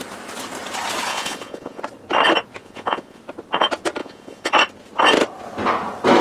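Kitchen faucet running briefly, then several sharp clinks and knocks of ceramic bowls being handled and set down on a stone countertop, with the tap running again near the end.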